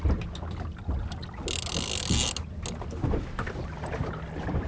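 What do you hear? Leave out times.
Water lapping against a small boat's hull and wind on the microphone, with scattered small knocks of rods and gear.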